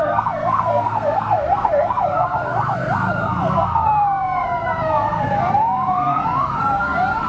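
Several fire truck sirens sounding together. A fast yelp rises and falls about three to four times a second, overlapped by slower wails that sweep down and back up over a few seconds.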